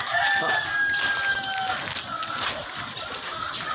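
A rooster crowing faintly, one long held call that falls slightly in pitch, with a few sharp clicks along with it.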